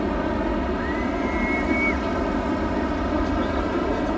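Boat engine running at a steady drone. A brief high tone, rising slightly, sounds about a second in.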